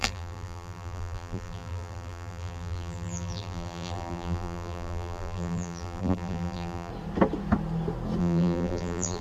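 Honeybees buzzing around the hive over a low wind rumble, with birds chirping and a few knocks as the hive roof is lifted and set back in place.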